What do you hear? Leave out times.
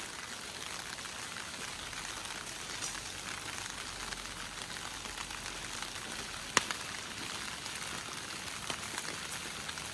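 Steady rain falling, an even hiss.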